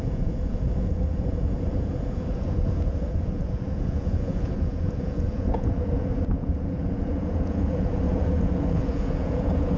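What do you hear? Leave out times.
Wind and road vibration on a handlebar-mounted GoPro Session on a bicycle descending at speed: a loud, steady low rumble with a faint steady tone above it.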